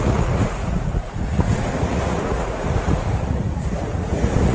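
Strong wind buffeting the microphone over the wash of choppy sea waves breaking on the shore.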